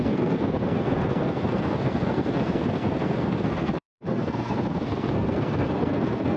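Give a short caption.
Steady rush of wind over the camera microphone and road noise from a moving motorcycle.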